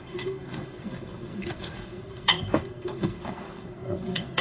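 A few sharp clicks or taps, about two and a half seconds in and twice near the end, over a faint steady hum.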